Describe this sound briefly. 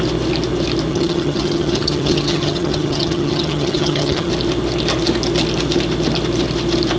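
Corgi gnawing and mouthing a whole raw egg: a steady fine patter of small clicks as teeth scrape and tap the shell, over a steady low hum.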